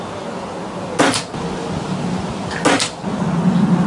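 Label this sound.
air rifle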